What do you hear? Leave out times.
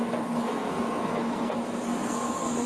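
N700A-series Shinkansen train rolling past, with steady wheel and running noise and a few clicks over rail joints.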